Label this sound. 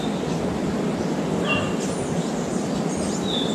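bird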